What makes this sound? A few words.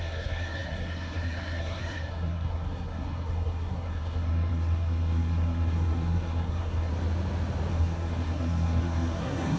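freight train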